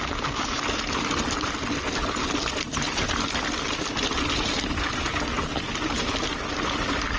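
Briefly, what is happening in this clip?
Full-suspension electric mountain bike rolling fast down a loose gravel trail: a steady rumble of tyres over stones and wind on the camera.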